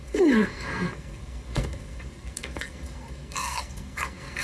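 Eating sounds, close up: wet chewing with scattered small clicks and smacks, and one sharp tap of chopsticks about two seconds in. A brief falling voice sound comes near the start.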